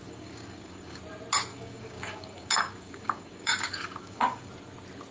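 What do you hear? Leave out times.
Spoon clinking and scraping against a glass bowl while mixing chicken pieces.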